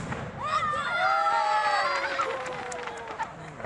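A firework bursts with one sharp bang just after the start, echoing off the hillside, and a group of onlookers answers with cheers and long whoops; a few fainter pops follow in the middle.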